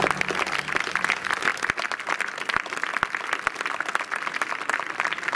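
Audience applause breaking out just as the orchestra's held final chord ends, then a steady dense clapping.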